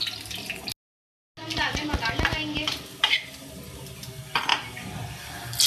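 Onions, garlic and dried red chillies sizzling in hot ghee while a spoon stirs and knocks against the metal pan. Near the end a loud, hissing sizzle as the hot ghee tempering (baghar) is poured onto the cooked lentils in the pot.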